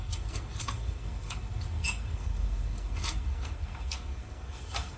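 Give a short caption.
Scattered light clicks and clinks of brass lamp parts and the glass cylinder of a miner's safety lamp being handled and fitted together, at irregular intervals.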